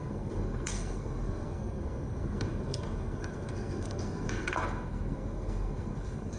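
A few sharp clicks and taps over steady room noise and a faint low hum: one about half a second in and a louder cluster of clicks about four and a half seconds in.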